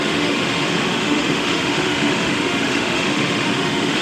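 Oxy-acetylene welding torch burning with a steady hiss, its neutral flame held on metal plate to melt and push a fusion-weld puddle with no filler rod.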